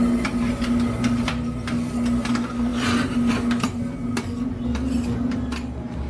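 Indoor room noise: a steady low hum with irregular clicks and light clatter scattered through it.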